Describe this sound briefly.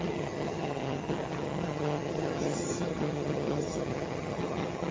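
London Overground Class 378 Electrostar electric train pulling away and accelerating.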